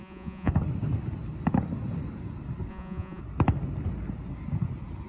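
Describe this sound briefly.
Distant fireworks display.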